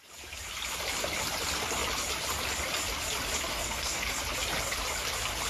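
A steady hiss of running water fades in just after the start and holds evenly, over a low rumble.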